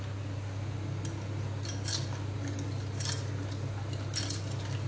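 A metal spoon stirring ice cubes in a glass, with irregular clinks against the glass and ice starting about half a second in, over a steady low hum.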